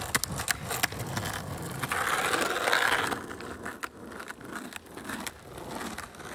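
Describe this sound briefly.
Skateboard wheels rolling and turning on pavement.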